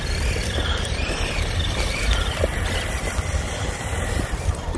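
Electric RC rock crawlers (a Traxxas TRX-4 and a Redcat Gen7 Pro) creeping along a dirt trail: a faint, steady motor and gear whine over a low rumble, with one sharp click near the end.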